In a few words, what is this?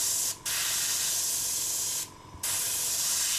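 airbrush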